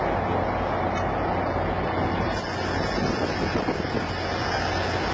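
Steady low drone of marine machinery with a constant hum, under a wash of wind noise.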